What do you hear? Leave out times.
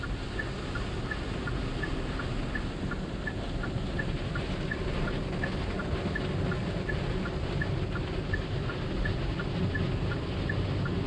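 Automatic tunnel car wash equipment heard from inside the car.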